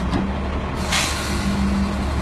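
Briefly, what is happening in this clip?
Truck-mounted boat crane's engine running steadily.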